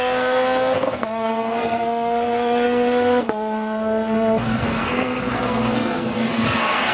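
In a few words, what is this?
race car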